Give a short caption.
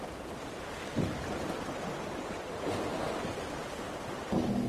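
Boat with quad outboard motors running through choppy inlet waves.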